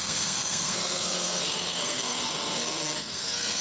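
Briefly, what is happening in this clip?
Tools working wood.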